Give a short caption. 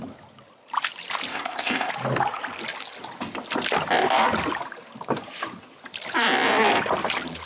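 Water slapping and splashing around a small rowboat in uneven surges.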